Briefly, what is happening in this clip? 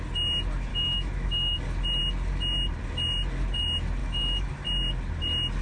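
Chevrolet school bus's 8.2 L Detroit Diesel V8 running at a steady idle just after a cold start.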